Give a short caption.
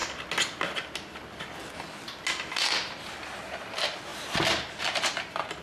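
Plastic display bezel of a Samsung Chromebook being fitted and pressed onto the lid, its plastic clips clicking and snapping: a scattered series of sharp clicks.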